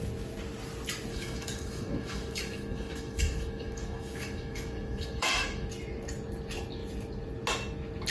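Small table-top clicks and knocks from eating off a plate, with one sharper clink about five seconds in, over a faint steady hum in a quiet kitchen.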